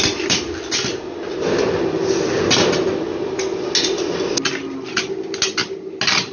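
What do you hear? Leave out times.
Stick arc welding on a steel door frame.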